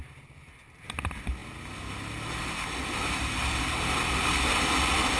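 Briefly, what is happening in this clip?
Sport motorcycle riding with heavy wind rush on the microphone over the engine.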